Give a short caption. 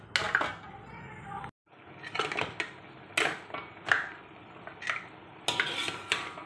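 A metal spatula clattering and scraping against a large aluminium wok as mussels in their shells are stirred and tossed: a steady run of irregular knocks and clacks.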